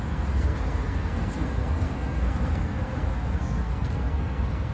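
Steady low outdoor rumble, with a few faint, short, high falling chirps.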